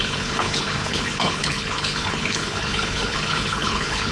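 Steady rush of water at a koi pond with a faint steady hum, and two light clicks about a second and a second in from a screwdriver working the screws of the plastic filter cover on a Resun LP60 aerator.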